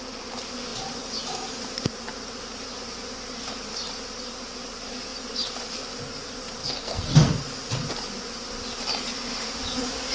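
Honeybees buzzing as they fly in and out at hive entrances, a steady busy hum of foragers bringing in pollen. A short louder burst comes about seven seconds in.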